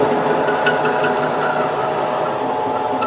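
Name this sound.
lathe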